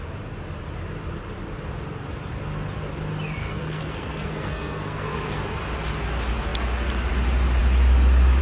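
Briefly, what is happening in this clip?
Street traffic.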